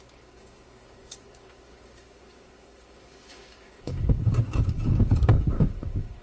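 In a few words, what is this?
handling noise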